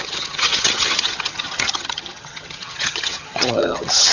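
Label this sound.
plastic bag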